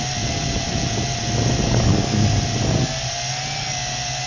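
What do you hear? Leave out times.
Tarantula X6 hexacopter's motors and propellers whining steadily, heard from the camera mounted on the craft.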